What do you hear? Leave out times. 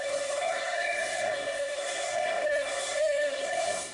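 WP-class steam locomotive WP 7200 working, its exhaust chuffing in an even rhythm.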